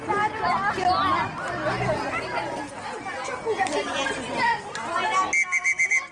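Chatter of children and adults, with several voices talking over one another. Near the end the sound changes abruptly to a quick run of about five short high-pitched tones.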